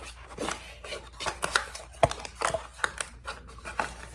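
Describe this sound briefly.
Packaging being opened by hand in a small room.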